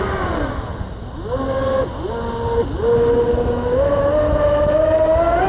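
Electric whine of an HPR 135 RC racing catamaran's TP 5840 1150KV brushless motor on 10S, with a Kontronik Kosmik 200A controller. The whine falls in pitch and fades as the boat runs away, then rises in three short throttle steps as it turns at the far end. Near the end it climbs steadily in pitch and loudness as the boat speeds back.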